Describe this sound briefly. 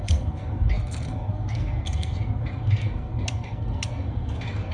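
Small metal repair tools clicking and tapping against the internals of an opened smartphone as flex cable connectors are pried up, a scattered run of light sharp clicks over a steady low hum.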